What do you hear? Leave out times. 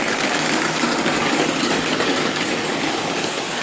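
Märklin model trains running on the layout: a steady whir of small electric motors with the rattle of wheels over the track, swelling louder and fading a few times.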